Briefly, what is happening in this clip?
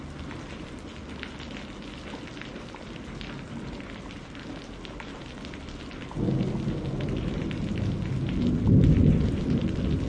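Steady rain streaming off a tiled roof, with a long roll of thunder.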